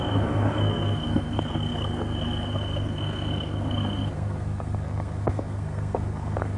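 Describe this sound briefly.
Police whistles blown in repeated high blasts at two pitches, some long with a dropping tail and some short, over a rushing noise during a chase.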